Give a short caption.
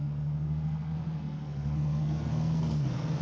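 Chevrolet Vortec 4.3 V6 exhaust through a glasspack muffler, with a deep steady drone.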